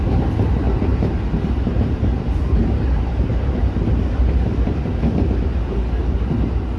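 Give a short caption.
JR E231-series electric train running at speed on track, a steady rumble of wheels on rail with occasional clicks, heard from inside the front car.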